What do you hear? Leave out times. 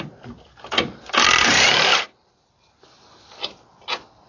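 Metal tools and a socket clinking and clicking.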